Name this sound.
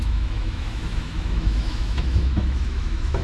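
traffic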